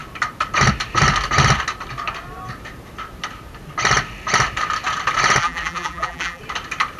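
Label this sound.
airsoft gun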